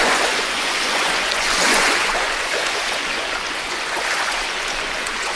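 Small waves washing and lapping at a shoreline: a steady rush of water that swells slightly a couple of times.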